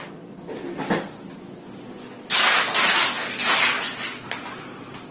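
A few light clicks, then two bursts of scraping and rustling handling noise about two and a half and three and a half seconds in, as things are moved about on a tabletop.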